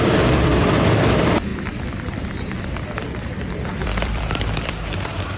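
Rain. A loud, steady rushing noise cuts off abruptly about a second in, leaving quieter rainfall with scattered drops ticking close by.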